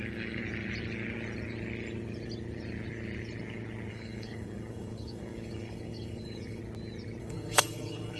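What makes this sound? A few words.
golf club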